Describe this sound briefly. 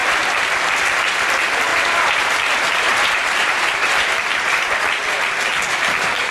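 Concert audience applauding steadily, a dense wash of many hands clapping.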